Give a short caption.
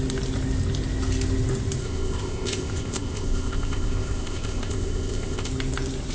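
Mustard and cumin seeds sizzling in hot oil in a small tempering pan, with scattered sharp pops.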